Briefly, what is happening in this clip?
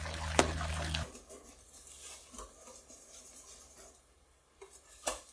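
Soft wet squelching of meringue and thick cake batter being whisked together in a glass bowl with a wire balloon whisk.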